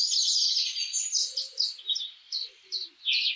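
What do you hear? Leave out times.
Dawn-chorus-style birdsong: many songbirds singing and chirping at once in dense, overlapping high trills and calls.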